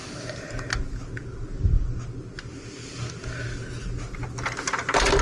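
Steam iron pressing fabric on an ironing board: a low knock about one and a half seconds in, small clicks and taps, then a short, loud hiss of steam near the end.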